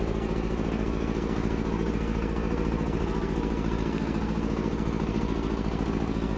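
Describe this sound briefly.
Fishing boat's inboard engine running at a steady speed.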